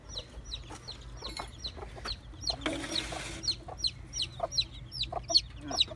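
Young gamefowl chickens peeping: many short, high calls, several a second, growing louder in the second half. A brief rustle about two and a half seconds in.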